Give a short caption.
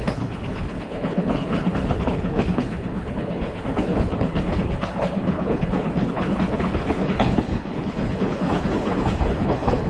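Passenger coach of a steam-hauled train running at speed, its wheels clattering over the rail joints over a steady low rumble, heard at an open coach window.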